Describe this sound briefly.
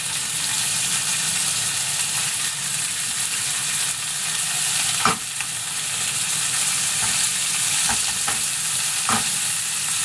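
Pacific saury (sanma) frying in sesame oil in a frying pan: a steady sizzle with a few sharp pops.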